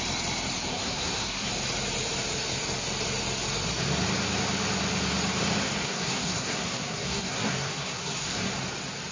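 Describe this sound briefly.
1967 car's carbureted V8 idling steadily through its exhaust.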